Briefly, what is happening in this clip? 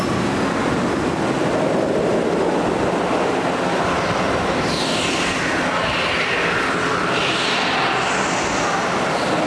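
Dark-ride vehicle and effects soundtrack.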